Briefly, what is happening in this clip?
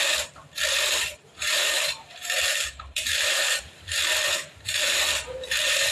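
Manual chain hoist (chain block) being hauled hand over hand to lift a heavy log.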